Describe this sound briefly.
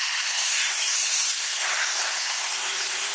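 Sandblasting gun hissing steadily as it blasts a small metal part, after a few short sharp bursts.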